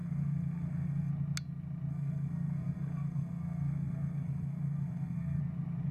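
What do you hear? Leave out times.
Truck engine idling with a steady low hum.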